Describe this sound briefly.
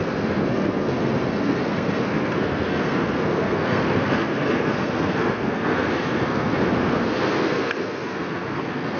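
Steady rushing of wind and choppy river water, with wind buffeting the microphone.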